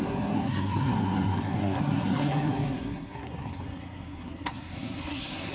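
Heavy diesel engine running steadily, its note dropping sharply in loudness about two and a half seconds in and carrying on at a lower level. A single sharp click comes near the end.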